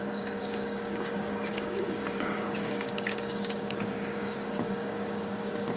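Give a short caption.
A steady low hum with scattered small clicks throughout, and faint, short high chirps of small birds calling now and then.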